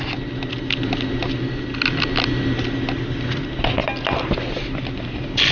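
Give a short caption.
Handling noise from a PVC-tube RC bait boat being picked over by hand: scattered clicks and knocks.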